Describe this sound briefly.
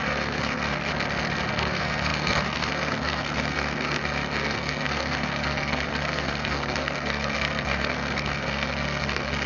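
A vehicle's engine running steadily with road noise while cruising.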